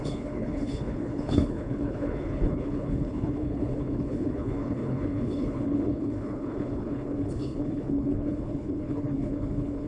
Belleville, Paris, France - Lavarie, Belleville
Lavarie
Zoom H4n
August 2014